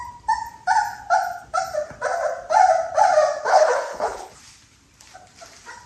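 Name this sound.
puppy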